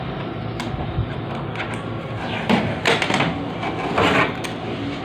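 Orange shipping tape being peeled off the plastic lid of a new HP Neverstop laser printer, heard as a few short, noisy pulls in the second half. The loudest comes just after the midpoint.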